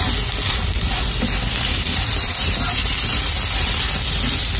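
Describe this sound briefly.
Boiled potato chunks being stirred into sizzling fried onion masala in a nonstick frying pan with a plastic slotted spoon.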